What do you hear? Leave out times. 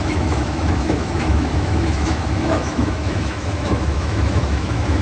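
"Dachs" wood-chip screw conveyor running: the auger turns in its trough and carries the chips along, a steady mechanical rumble with scattered clicks and rattles of chips.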